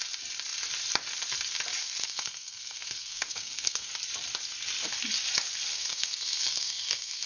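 Garden slugs frying in olive oil in a very hot pan: a steady sizzle with frequent crackles and pops.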